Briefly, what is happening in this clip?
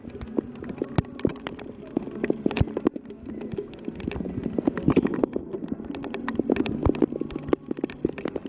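Stadium crowd of baseball fans chattering and cheering, a continuous murmur of many voices, with many scattered sharp taps throughout.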